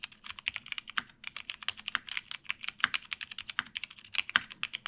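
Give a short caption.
Steady typing on an MC-76K "Fat Boy" mechanical keyboard with an aluminium top, lubed vintage Cherry MX Black linear switches, GMK doubleshot ABS keycaps and no sound dampening: a dense run of bright keystroke clacks, some louder than others, with a brief pause now and then.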